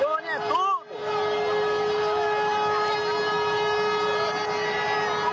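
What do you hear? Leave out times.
Several vehicle horns held in long, steady, continuous honks over crowd voices.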